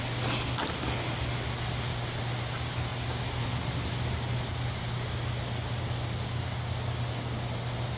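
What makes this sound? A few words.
cricket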